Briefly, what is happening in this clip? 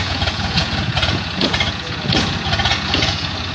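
Swaraj 855 FE tractor's three-cylinder diesel engine running steadily while it drives a rotavator through the field, with scattered sharp knocks over the engine hum.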